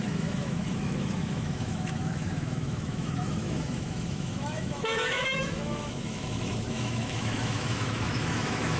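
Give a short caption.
Steady engine and road rumble from riding in a moving vehicle along a busy street.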